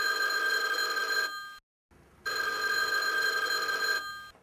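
Telephone bell ringing: two long rings with a short gap between them, an incoming call that is answered right after.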